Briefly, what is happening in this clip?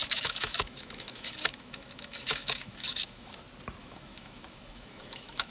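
A ramrod working in a muzzleloading rifle's barrel as it is reloaded.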